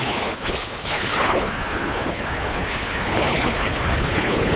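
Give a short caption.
Freefall wind rushing over a helmet-mounted action camera's microphone: a loud, steady rush with slow swells.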